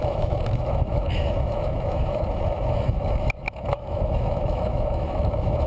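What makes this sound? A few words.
bicycle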